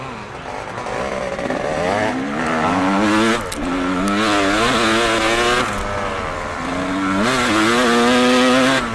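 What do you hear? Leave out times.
Motocross motorcycles racing around the track, their engines revving up and down again and again as they accelerate and shut off.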